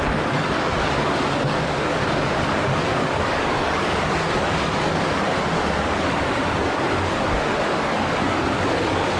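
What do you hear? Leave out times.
Small waterfall cascading over rocks, a steady, unbroken rush of water close by.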